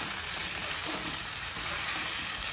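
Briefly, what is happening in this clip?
Fried rice with mushrooms and paneer sizzling in an iron kadhai while a wooden spatula stirs and tosses it: a steady frying hiss with the rustle of the rice being turned over.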